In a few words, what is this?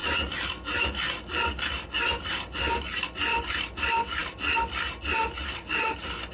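hacksaw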